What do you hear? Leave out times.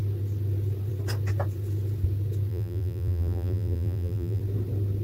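Steady low hum.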